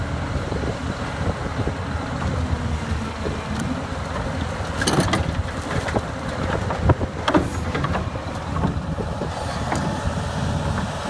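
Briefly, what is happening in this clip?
Case 904B hydraulic excavator running steadily while digging and loading, its engine and hydraulics working, with a faint steady whine. Several sharp clanks and knocks come through as the bucket works through broken concrete and rubble.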